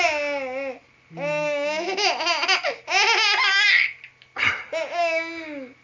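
Baby laughing in four high-pitched bursts of about a second each.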